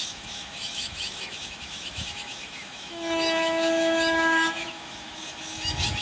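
A single steady horn blast lasting about a second and a half, near the middle, from the WAP7 electric locomotive approaching in the distance. Faint bird chirps sound throughout.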